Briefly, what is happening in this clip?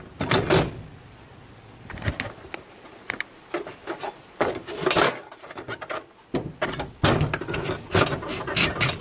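Scattered knocks, clicks and clatter of household items being handled.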